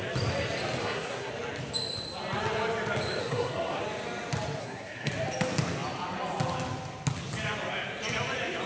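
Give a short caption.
Volleyballs being struck and passed, with irregular sharp slaps of hands on the ball and the ball bouncing on the sports-hall floor, echoing in the large hall. Players' voices call and chatter throughout.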